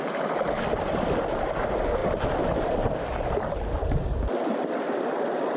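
A shallow rocky stream running, heard close as a steady rushing hiss. A low wind rumble on the microphone drops away about four seconds in.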